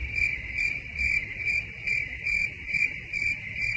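A steady high-pitched trill that pulses about two and a half times a second, over a low steady hum.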